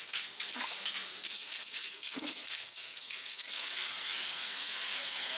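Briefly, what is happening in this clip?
Light metallic clinking and jingling.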